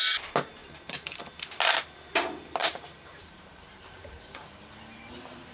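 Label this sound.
band saw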